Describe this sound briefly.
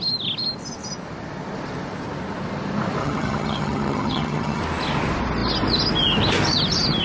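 Small birds chirping in short repeated phrases over steady outdoor background noise, with a handful of sharp knocks or clunks.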